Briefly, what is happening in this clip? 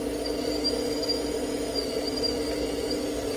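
Radio-controlled Liebherr 954 model excavator running: a steady motor hum with a high whine that comes and goes, and a few dull thumps.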